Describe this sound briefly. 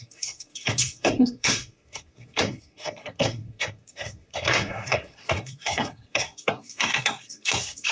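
A screwdriver turning out the screws of a plastic cover inside a washing machine's top panel: a run of irregular clicks and ticks as the blade works in the screw heads and knocks on the plastic, over a faint steady hum.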